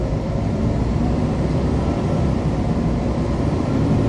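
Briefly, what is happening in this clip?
City bus engine running with a steady low rumble, heard from inside the passenger cabin as the bus moves along.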